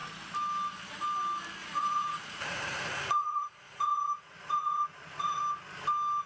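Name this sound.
reversing alarm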